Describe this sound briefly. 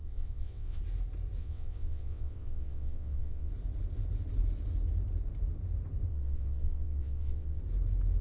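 Low, steady rumble inside the cabin of a 2021 Subaru Forester e-BOXER driven off-road, mostly tyre and suspension noise on an unpaved track.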